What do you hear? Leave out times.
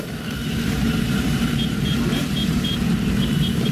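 Many motorcycle engines, a mix of sports bikes and cruisers, running at low speed together as a large group of bikes moves off slowly. Riders blip their throttles now and then, giving short revs that rise and fall over the steady rumble of the pack.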